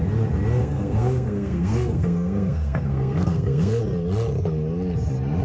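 Side-by-side UTV engine running steadily at first, then revving up and down in quick blips about twice a second from around one and a half seconds in.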